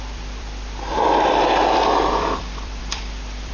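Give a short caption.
Pencil drawn along a plastic course triangle on a paper nautical chart.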